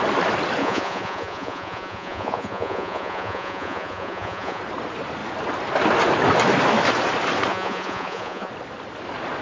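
Sea water washing against shore rocks, rising and falling in slow surges, loudest about five and a half to seven and a half seconds in.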